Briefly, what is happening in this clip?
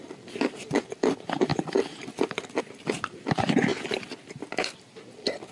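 Close-up crunching and chewing of a mouthful of edible chalk: many sharp, irregular crunches with short stretches of grinding chew between them.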